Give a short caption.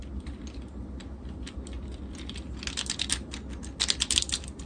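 3D-printed plastic ratchet joints of an articulated robot figure clicking as its limbs and head are moved. The clicks come in quick, irregular runs.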